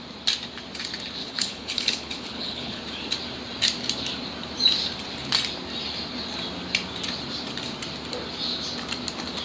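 Scattered sharp clicks, taps and scrapes of hard plastic and metal as a toy shotgun, steel pipes glued onto a plastic toy, is worked apart to take off its middle barrel.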